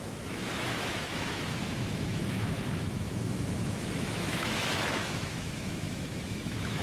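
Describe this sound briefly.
Surf.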